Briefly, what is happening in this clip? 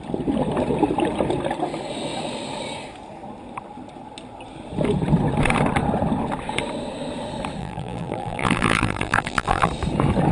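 Scuba regulator heard underwater.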